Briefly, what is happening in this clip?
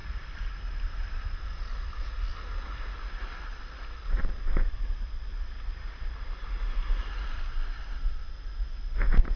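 Wind rumbling on a wearable camera's microphone over wading water and small surf.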